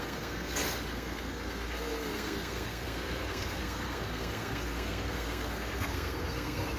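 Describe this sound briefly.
Steady running noise of the bending press used to form steel rod into hooks, a low hum under an even mechanical noise.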